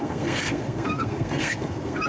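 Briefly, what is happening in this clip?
Small boat moving across a lake.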